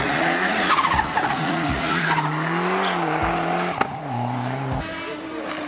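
Competition car's engine running hard through a slalom course, its pitch rising and falling with throttle and gear changes, with a sharp crack about halfway through.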